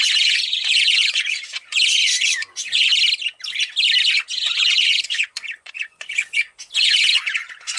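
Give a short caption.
Young budgerigar (parakeet) chirping and chattering.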